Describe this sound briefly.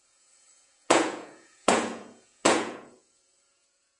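Metal loaf tin of cake batter tapped down on the table, which knocks air bubbles out of the batter.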